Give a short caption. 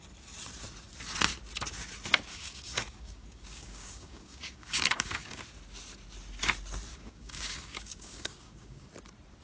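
Hands handling a plastic CD jewel case and its paper booklet.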